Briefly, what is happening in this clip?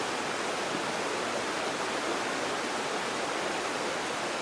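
Shallow rocky stream running below, a steady, even rush of water.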